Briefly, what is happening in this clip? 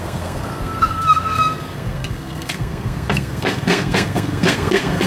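Wooden pestle pounding chilies in a heavy stone mortar.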